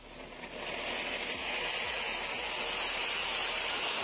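Anar (cone-shaped firework fountain) burning: a loud, steady hiss of spraying sparks that swells over the first second and then holds.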